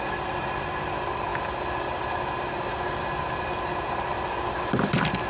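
A steady background hum with faint tones throughout. About five seconds in, a quick cluster of sharp knocks and rattles as the plastic-housed impact wrench is handled against the wooden workbench.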